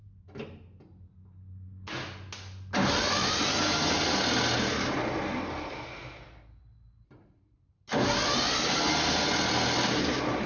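Starter motor cranking the 1974 Ford F100's 302 V8, run by jumping the starter solenoid because the key won't crank it, in two bursts of several seconds each; each burst starts abruptly and dies away gradually. A few small clicks come before the first burst.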